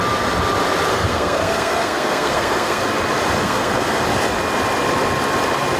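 Wind and rushing water from a racing sailboat sailing hard and heeled through choppy water, with wind buffeting the microphone. A faint thin whistle holds steady over the noise.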